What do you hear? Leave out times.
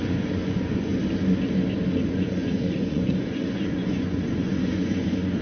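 Kubota DC70 combine harvester running steadily under load as it cuts lodged, storm-flattened rice, its diesel engine giving a continuous drone.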